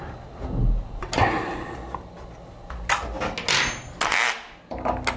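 Metal tools and parts being handled on an aluminium printer frame: a brief rustle, then several sharp clicks and knocks in the second half.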